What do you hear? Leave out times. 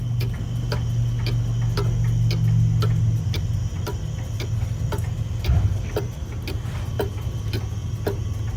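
Antique Johann Baptist Beha Black Forest cuckoo clock's chain-driven pendulum movement ticking steadily and evenly.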